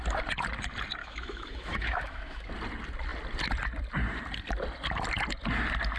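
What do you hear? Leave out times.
Seawater rushing, splashing and gurgling over a surfboard's deck right at a board-mounted camera, loud and continuous with irregular sharp slaps and a low rumble of water buffeting the microphone.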